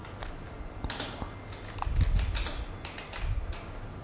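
Typing on a computer keyboard: a run of faint, irregularly spaced key clicks as a short phrase is typed.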